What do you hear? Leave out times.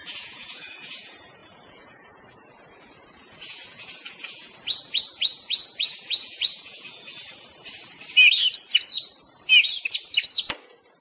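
White-rumped shama (murai batu) singing in separate phrases: a quick run of about eight rising notes, loud whistled phrases, a held whistle, and clusters of quick notes, over a steady high hiss.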